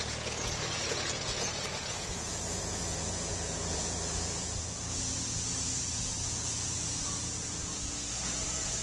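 Engine running steadily under a loud, continuous hiss, which grows stronger about halfway through.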